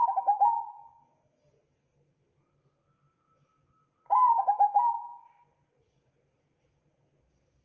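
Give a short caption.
Zebra dove (perkutut) singing.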